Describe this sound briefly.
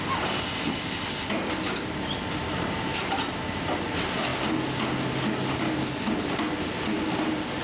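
Automatic bag-filling and sealing line running: steady machinery noise with frequent sharp clacks and knocks from the moving mechanisms.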